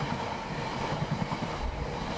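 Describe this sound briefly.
Class 66 diesel locomotive passing.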